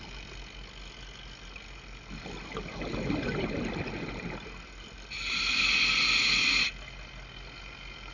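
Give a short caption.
A scuba diver breathing through a regulator, heard through a GoPro's underwater housing.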